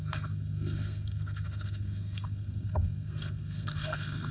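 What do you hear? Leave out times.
Paper and craft materials being handled and rustled on a tabletop.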